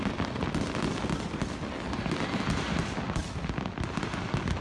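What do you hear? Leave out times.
Large fireworks display: a dense, unbroken barrage of bangs and crackles from many shells bursting at once.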